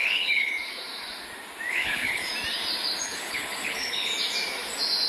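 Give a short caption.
Forest songbirds chirping and singing, many short notes and quick rising whistles coming one after another throughout, over a steady background hiss.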